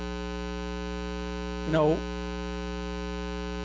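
Steady electrical mains hum with a buzzing edge, a constant tone with many overtones running under the recording.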